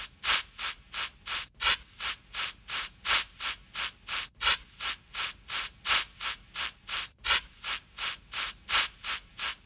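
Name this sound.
steam locomotive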